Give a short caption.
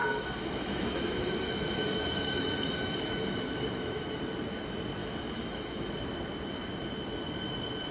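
Siemens Nexas electric multiple unit pulling into a platform and slowing to a stop. Its wheels run on the rails under a steady whine of several held high tones from the traction and braking gear.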